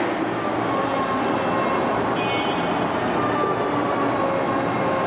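Steady, loud background noise, with a few faint thin tones running through it.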